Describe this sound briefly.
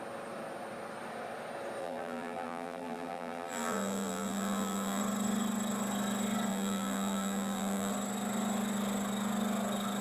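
Bridgeport milling machine running with a carbide end mill taking a light skim cut on the side of a crosshead: a steady motor and spindle hum with cutting noise.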